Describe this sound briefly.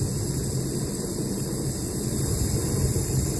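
Small handheld gas torch burning steadily with a hiss and low rumble, heating brass wire to a red glow.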